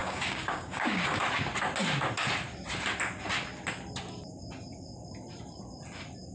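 Table tennis rally: a celluloid ball clicking in quick succession off the rubber bats and the table top for about four seconds, then stopping. Two falling-pitch calls sound about half a second in, and crickets chirp steadily in the background.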